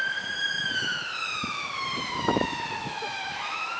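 Siren wailing in one long slow sweep: its pitch falls steadily for a few seconds, then climbs back quickly near the end. There are a few faint knocks beneath it about halfway through.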